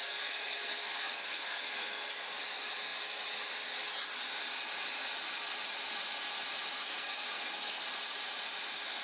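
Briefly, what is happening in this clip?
Electric drill starting up abruptly and running at a steady speed, spinning a cork mounted on a chopstick, with sandpaper rubbing against the turning cork as it is sanded into a float shape.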